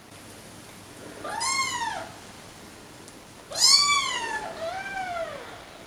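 British Shorthair cat meowing three times, each a high call that rises and falls: one about one and a half seconds in, then two back to back a couple of seconds later.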